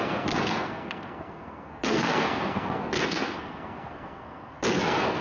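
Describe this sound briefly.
Flashing Fireworks "Release The Beast" 12-shot, 500 g firework cake firing.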